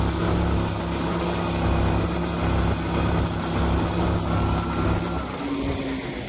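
Gator-Tail GTR 37 XD mud motor's air-cooled V-twin engine running steadily at high speed, pushing an aluminum boat, with a rush of wind and water over it. About five seconds in, its steady note drops away and the sound eases off slightly.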